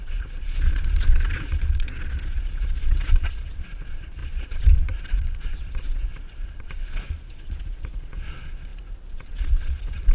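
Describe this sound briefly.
Downhill mountain bike rattling and clattering down a rough grassy and rocky trail, with wind rushing over the helmet-camera microphone.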